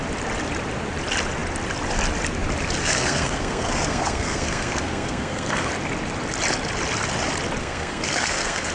Morocco, Mirleft, Sidi Moulay Abdellah beach, Atlantic Ocean